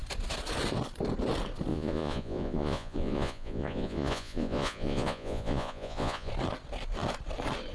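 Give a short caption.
Close-miked crunching and chewing of mouthfuls of powdery freezer frost.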